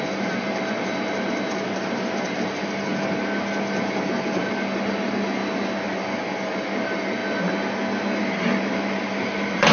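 A steady, low machine hum, with faint, light scratching of a brush spreading liquid bed-adhesive film back and forth over a 3D printer's glass build plate.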